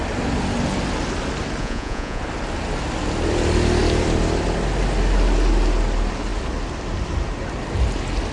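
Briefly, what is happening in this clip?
Cars driving past on a wet road, their tyres hissing on the soaked surface.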